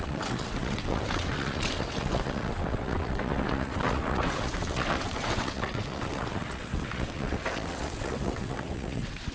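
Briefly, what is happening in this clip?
Wind buffeting the microphone over the continuous rattle, clatter and tyre crunch of a mountain bike being ridden over a rough, technical trail.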